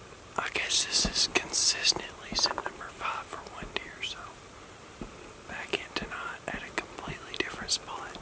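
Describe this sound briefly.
A man whispering, on and off, with small mouth clicks.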